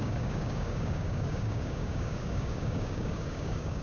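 CFMOTO 650NK's parallel-twin engine running while riding, a steady low drone mixed with wind rush on the microphone.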